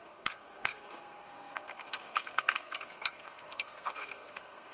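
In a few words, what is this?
power tool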